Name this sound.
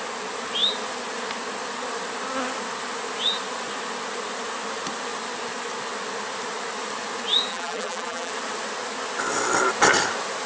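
honey bees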